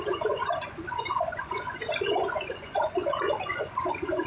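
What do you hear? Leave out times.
Water sloshing and dripping in many small splashes.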